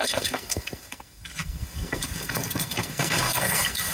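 Metal climbing hardware clinking and knocking at irregular intervals, with one sharp, louder knock a little past three seconds in.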